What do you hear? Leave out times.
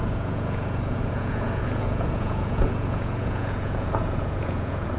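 Honda CB500X's parallel-twin engine running steadily under way, with wind noise on the microphone.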